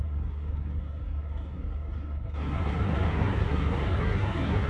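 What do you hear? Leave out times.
Large diesel tractor engines idling with a steady low hum.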